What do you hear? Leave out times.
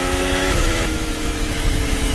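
A Ferrari F1-75 Formula 1 car's turbocharged V6 running, heard through the onboard team-radio audio.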